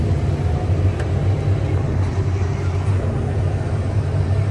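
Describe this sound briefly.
Vector self-propelled sprayer's engine running steadily under load while driving across a field in third gear, heard as a low drone inside the cab.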